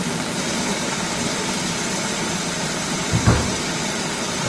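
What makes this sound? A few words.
frying food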